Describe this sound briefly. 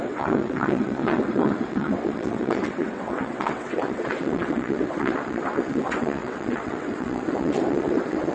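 Steady low rumble of road traffic on a busy street, with many short clicks and crunches scattered through it.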